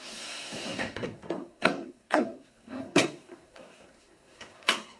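Hard-shell briefcase handled on a table and opened: a short rustle, then a series of sharp clunks and clicks as it is set down and its catches and lid are worked.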